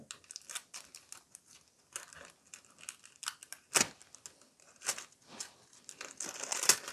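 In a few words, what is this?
foil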